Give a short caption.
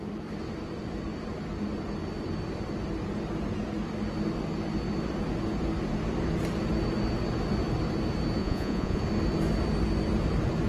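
New York City subway train running: a steady, loud rumble with a low hum.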